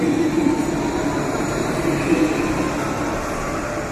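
Alstom Citadis tram pulling away from the stop, its traction motors giving a faint whine that rises in pitch over a steady running noise of wheels on rail.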